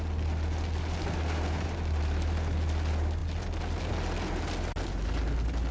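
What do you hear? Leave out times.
Heavy thunderstorm rain pelting a car, heard from inside the moving car over the steady low rumble of the vehicle.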